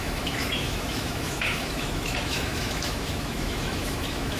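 Chicken broth pouring from a carton into a slow cooker of thick soup base: a quiet, steady liquid pour with a brief click about one and a half seconds in.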